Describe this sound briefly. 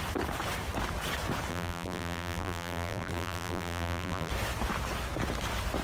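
Footsteps on a loose rocky dirt trail.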